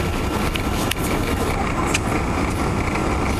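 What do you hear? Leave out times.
Steady, loud cabin noise of an Airbus A380 on its takeoff roll, its four turbofan engines at takeoff thrust, heard as a deep, even rumble inside the passenger cabin.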